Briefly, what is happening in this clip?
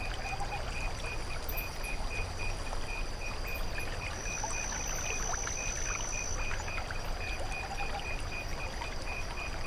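Night nature ambience: trickling water under crickets chirping in a fast, even pulse and a continuous high insect trill.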